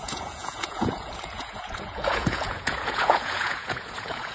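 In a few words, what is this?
creek water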